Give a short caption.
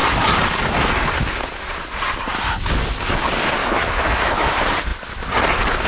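Skis hissing and scraping through soft spring corn snow on a fast descent, with wind buffeting the microphone.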